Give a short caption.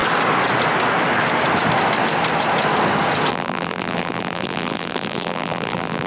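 Road traffic passing, swelling and fading several times.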